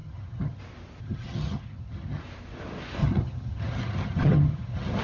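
Pillows being handled and tossed on a bed: soft fabric swishes and rustles every second or so, with one louder dull thump near the end.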